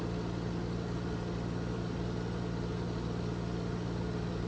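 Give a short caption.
Light aircraft engine and propeller drone heard inside the cabin in steady level flight: a constant, unchanging hum with strong low tones.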